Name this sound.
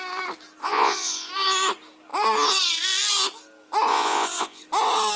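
baby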